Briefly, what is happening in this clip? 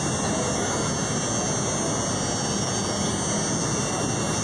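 Indistinct crowd chatter, a steady hubbub of many voices with no clear words.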